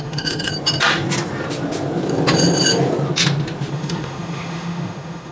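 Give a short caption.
Honda CG125 front-fork parts clinking as they are handled: a steel damper rod with its spring is slid into a chromed fork tube, giving a few sharp metal-on-metal clinks with a short ringing.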